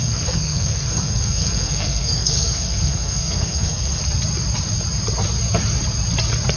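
Steady, high-pitched drone of forest insects, two unbroken tones holding constant, over a low rumble.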